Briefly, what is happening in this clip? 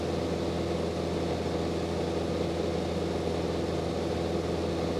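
Steady cabin drone of a Grumman AA-5B Tiger in level cruise: its four-cylinder Lycoming O-360 engine and propeller running at constant power, an even hum with no change in pitch.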